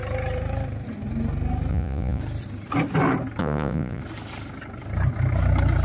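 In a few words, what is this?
tractor engine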